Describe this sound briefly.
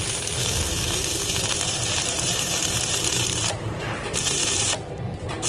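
Self-shielded flux-core welding arc (Lincoln NR-305 wire, 5/64 in) crackling and hissing steadily as it burns.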